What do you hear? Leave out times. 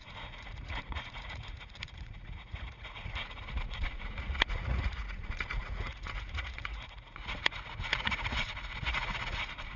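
Alpine coaster sled rolling down its steel track, its wheels rumbling with frequent short clacks and rattles, mixed with wind on the microphone.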